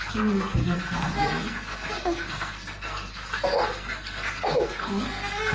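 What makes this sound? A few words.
voice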